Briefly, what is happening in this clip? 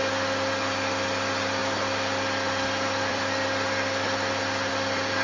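Handheld electric heat gun running steadily, its blower giving an even hum and rush of air.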